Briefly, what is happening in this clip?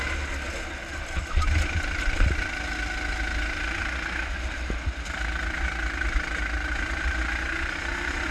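Go-kart engine heard from the driver's seat through a lap, its pitch rising and falling as the throttle opens and closes, with low thumps underneath.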